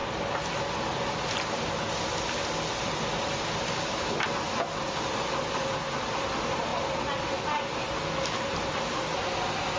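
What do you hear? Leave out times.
Steady roar and constant hum of a commercial kitchen's large gas-fired cooking kettle while sliced zucchini is stir-fried in it.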